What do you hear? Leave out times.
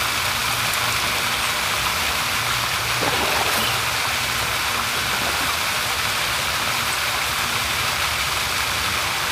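Steady, even outdoor rushing noise with no clear single source, broken by a few faint soft knocks.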